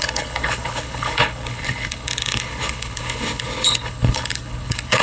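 Colop E-mark Create handheld inkjet printer printing onto cork as it is slid across: faint scattered clicks and light scraping, a short high beep about four seconds in, and a sharper knock near the end.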